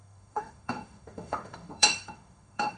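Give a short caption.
Kitchen utensils clinking and knocking against a nonstick frying pan.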